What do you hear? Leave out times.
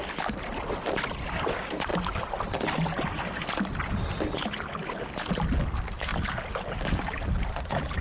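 Water splashing and washing along a kayak's hull as it is paddled, with many small irregular drips and splashes close by.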